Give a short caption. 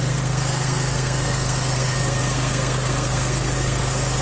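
Cub Cadet ZT1 50 zero-turn mower's engine running at a steady speed, with its newly fitted inline fuel filter in place.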